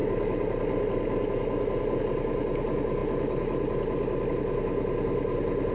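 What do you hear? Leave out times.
Steady motor drone heard underwater through a camera housing, with a constant hum and no change in pitch, typical of a boat engine running during an underwater video transect.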